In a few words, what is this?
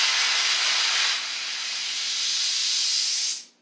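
torch flame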